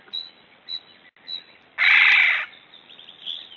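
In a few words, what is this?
bird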